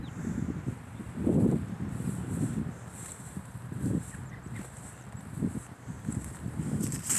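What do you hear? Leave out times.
Footsteps through dry, matted grass and dead stalks.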